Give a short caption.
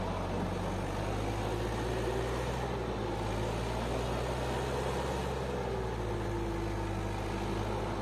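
HMT 5911 tractor's diesel engine running steadily while it pulls a heavily loaded trailer slowly forward. Its pitch rises and falls slightly a few times.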